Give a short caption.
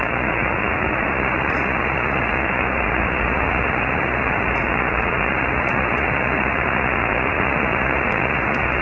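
Steady receiver hiss from an SDRplay RSP2pro software-defined radio in upper-sideband mode, tuned to a longwave frequency where no station is heard. The hiss is cut off sharply in the treble by the narrow sideband filter.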